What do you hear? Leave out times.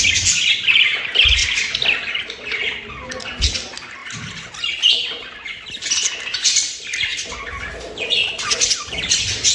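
Budgerigars chattering and warbling: a dense, unbroken stream of quick chirps and squawks, the chatter of a breeding pair.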